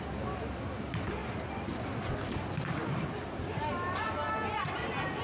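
A soccer ball being struck on an indoor turf field: a scatter of sharp thumps, the loudest a quick pair about two and a half seconds in, with a player's drawn-out call shortly before the end.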